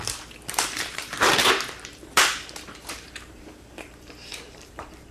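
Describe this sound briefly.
A spoon clinking and scraping against a glass bowl while instant rice is stirred into leftover spicy ramen broth, with sharp clicks throughout and chewing in between.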